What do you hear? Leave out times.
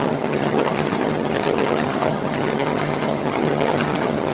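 Velo semi-automatic top-loading washing machine pre-washing at 30 degrees: the drum tumbles with the lid open, and a large amount of water sloshes and splashes around inside it steadily.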